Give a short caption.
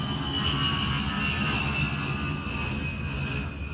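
Jet aircraft flying past: a steady engine rumble with a high whine that falls slowly in pitch.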